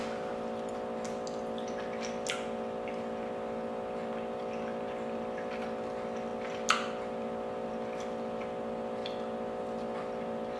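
A steady hum made of several held tones, with a few faint clicks and one sharper click a little past halfway.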